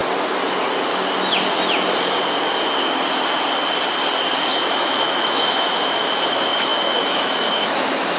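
An insect's steady, high-pitched whine starts about half a second in and stops abruptly near the end, over a constant background hiss of ambient noise. Two short falling chirps come about one and a half seconds in.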